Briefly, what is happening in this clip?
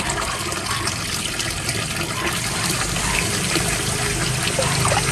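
A steady stream of water pouring from a bamboo spout into a cement pond, splashing and bubbling on the surface.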